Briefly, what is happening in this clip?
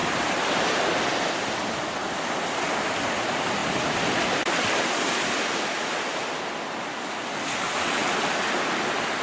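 Small spilling breakers on a shelly, sandy Gulf of Mexico beach: a continuous wash of surf that swells and eases as each wave breaks.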